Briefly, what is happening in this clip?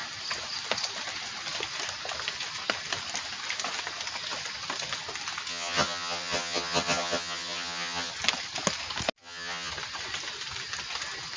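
Steady rain in a forest, with many scattered drops tapping sharply on a tarp shelter, over a steady high-pitched chirring of night insects.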